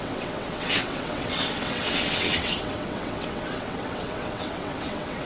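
A small dog licking its lips and chops. A click about half a second in, then a stretch of wet licking and smacking, followed by a few faint ticks.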